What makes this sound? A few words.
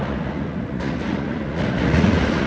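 subway train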